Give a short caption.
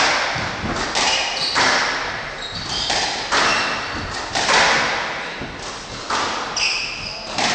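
Squash rally.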